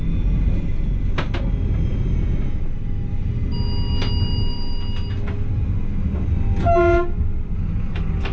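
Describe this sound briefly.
Class 840 RegioSpider diesel railcar running along the track: a steady low rumble with frequent sharp clicks and knocks from the wheels and bogie.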